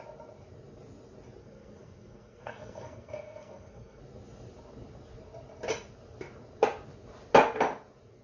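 Metal clinks and knocks from a tin can of coconut milk against a stainless steel skillet as the can is emptied into it. Quiet at first, then a few sharp knocks about a second apart in the second half, the last one the loudest.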